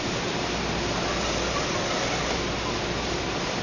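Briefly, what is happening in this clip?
Steady running noise of packing-line machinery and conveyors, with three brief louder, hissier surges spread through the stretch.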